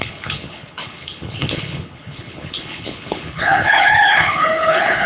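A rooster crowing once, a drawn-out call of about two seconds that starts about three and a half seconds in and drops in pitch at the end. A few faint clicks and knocks come before it.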